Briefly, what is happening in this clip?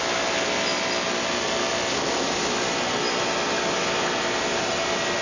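PVC shrink-film blowing machine running: a steady mechanical whine and hum from its motors, gearboxes and blower, holding several steady tones with no change in level.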